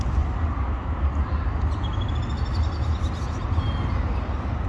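Outdoor street ambience: a steady low rumble, with a short run of high chirping notes a little past halfway.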